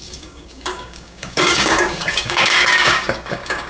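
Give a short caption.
Cans clattering against each other and the floor as a parrot knocks them out of its toy box.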